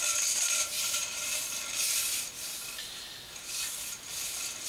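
Sewer inspection camera's push cable being fed into the drain line: a rough rubbing, scraping hiss in uneven surges, strongest in the first second, over a faint steady high whine.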